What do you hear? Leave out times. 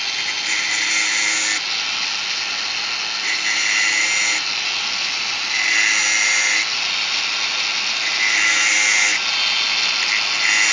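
Makita DGA504 cordless angle grinder with a 115 mm stainless-steel cutting disc running steadily.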